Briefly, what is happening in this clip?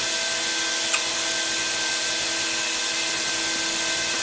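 A short rising squeak.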